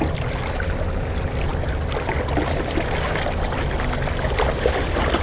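Small waves lapping and trickling against jetty rocks, a steady wash of water with a low rumble beneath.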